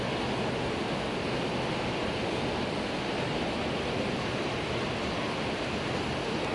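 Steady, even rushing noise of model trains running on a layout, the rolling of their wheels blended with the hum of the exhibit hall, with no distinct clicks or horn.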